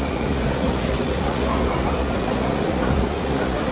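Steady rushing and rumbling on board a chair-o-plane (chain swing ride) spinning at speed: wind over the microphone mixed with the ride's running noise.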